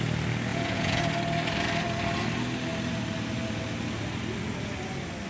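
Small Toyota hatchback's engine running steadily as the car pulls uphill past, with a faint steady whine over it from about a second in until near the end.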